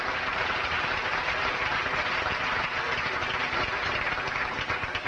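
Audience applauding, a dense patter of many hands that thins out and fades near the end.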